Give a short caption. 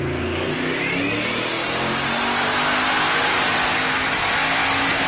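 Turbocharged 403 cubic-inch stroker LS V8 (cast iron LQ9 block, 88 mm turbo) doing repeated full-throttle pulls on a chassis dyno.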